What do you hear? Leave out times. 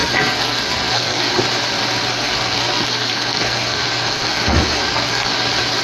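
Chopped onions and bell peppers sizzling steadily in oil in a saucepan as they sauté, with a few faint knocks.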